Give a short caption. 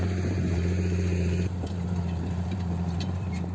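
John Deere 8200 tractor's six-cylinder diesel engine running steadily under load while pulling a Horsch cultivator through the soil, with a deep, even hum.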